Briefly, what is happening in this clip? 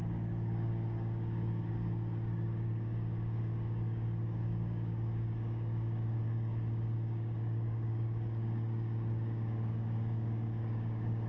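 The DHC-2 Beaver's Pratt & Whitney R-985 nine-cylinder radial engine and propeller running, heard from inside the cabin.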